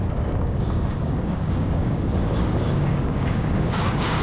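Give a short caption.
Dodge Ram 3500 pickup driving on a dirt road, picked up by a camera on the hood: a steady low engine and tyre rumble under wind buffeting the microphone, with scattered clicks and knocks from gravel and bumps.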